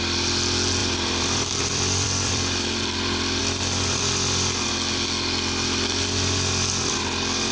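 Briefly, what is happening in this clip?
Two-stroke brush cutter with a nylon-line head running steadily at cutting speed while trimming grass and weeds, its engine pitch wavering slightly as it meets the growth.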